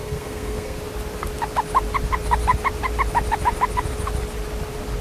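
Syrian hamster making a faint, rapid run of short squeaks, about five or six a second for some three seconds, as she sniffs. It is an odd squeak that comes with her sniffing, with no sign of injury or trouble breathing behind it.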